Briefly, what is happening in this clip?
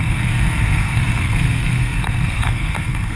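Airflow rushing past a GoPro in its housing on the wing of a ParkZone Radian RC glider in flight.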